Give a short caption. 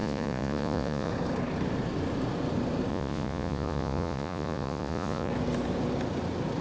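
Lorry engine running with road traffic noise, heard from inside the cab.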